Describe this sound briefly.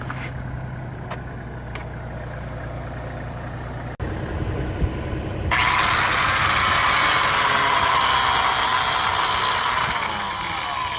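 Kubota engine running steadily, the power supply for the cable-stripping jig.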